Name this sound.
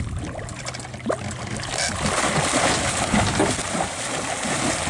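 water splashing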